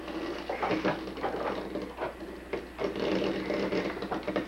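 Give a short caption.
A small electric motor whirring in stretches, stopping and starting, with scattered plastic clicks and knocks.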